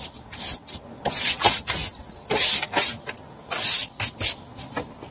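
Long-handled cleaning tool scrubbing tiled steps: a run of short, irregular swishes, about two a second, as the head is pushed back and forth over the tiles.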